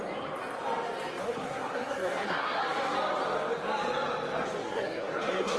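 Table tennis balls clicking irregularly on tables and paddles over continuous indistinct chatter, in a large gym hall.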